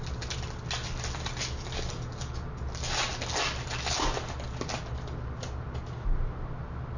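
Foil trading-card pack wrapper being torn open and crinkled by hand: a cluster of sharp crackles about three to four and a half seconds in, with lighter rustles and ticks before and after.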